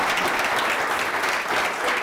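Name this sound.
applause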